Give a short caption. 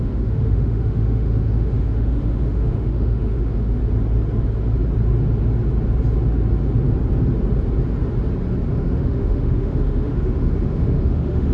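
Car driving steadily along an open highway.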